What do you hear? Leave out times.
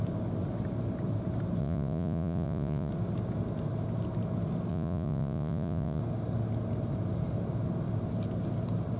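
A steady low drone of an idling engine, unchanging throughout, with scattered faint high clicks of cats crunching dry kibble.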